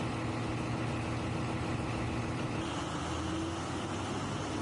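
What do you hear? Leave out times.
Heavy diesel engine running steadily.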